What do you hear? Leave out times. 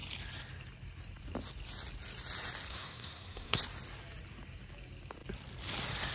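Okra pods snapped off their stems by hand.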